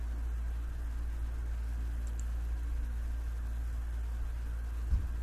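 Steady low hum with an even hiss over it and no speech, with one brief low bump about five seconds in.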